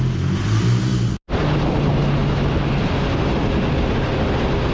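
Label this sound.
motorcycle engine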